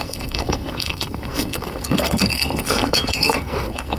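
Forks and spoons clinking and scraping on ceramic plates during a meal, a run of small scattered clicks and clinks with chewing between them.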